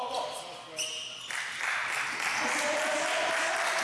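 Gym din from basketball players: the coach calls out, then about a second and a half in a sudden wash of noise starts and holds, with men's voices shouting over it.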